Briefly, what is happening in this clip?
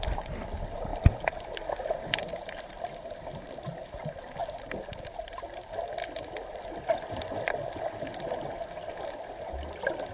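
Muffled underwater water sounds of sloshing and bubbling, heard by a camera moving just below the sea surface.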